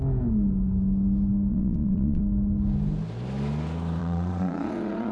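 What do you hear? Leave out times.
Alfa Romeo Giulia GTA M's twin-turbo V6 through its Akrapovic titanium exhaust, revving and accelerating hard. The engine note climbs and drops back several times as it goes up through the gears.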